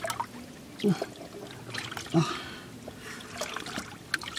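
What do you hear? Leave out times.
Shallow water sloshing and trickling as hands grope through it among rocks.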